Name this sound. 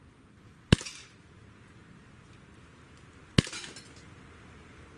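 airsoft pistol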